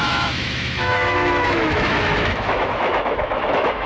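A train running past on the film's soundtrack, a continuous rumble, with its horn sounding as a chord of steady tones about a second in.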